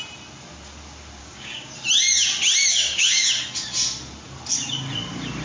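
Budgerigar chirping: a quick run of about four arched, rising-and-falling chirps about two seconds in, then a few softer calls near the end.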